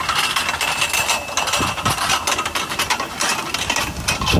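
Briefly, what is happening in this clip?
Metal pivot of a long pole-arm mounted on a boulder squeaking and clanking as the arm is pushed round, with a recurring high squeak and many small knocks. A heavy ball on the arm's end rolls along a dirt rut.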